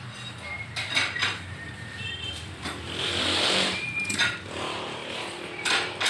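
Steel reinforcing rod being bent by hand on a bench-mounted pin jig with a steel pipe lever: sharp metal clinks and knocks with brief ringing, a scraping rush midway, and two loud clanks near the end, over a steady low hum.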